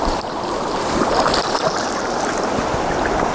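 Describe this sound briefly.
Shallow river water running and sloshing around hands and a landing net.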